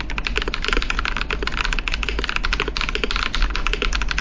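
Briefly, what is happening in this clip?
Akko CS Matcha Green tactile mechanical switches, lubed with Krytox 205g0, in a KBD67 Lite with a polycarbonate plate and GMK ABS keycaps, typed on quickly and continuously.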